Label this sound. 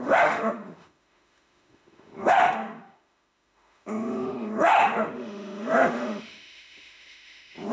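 dog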